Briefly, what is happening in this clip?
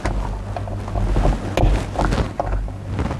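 Irregular plastic clicks, taps and rustling as a dash cam power adapter and its wiring connectors are unplugged and pulled off behind a car's rear-view mirror.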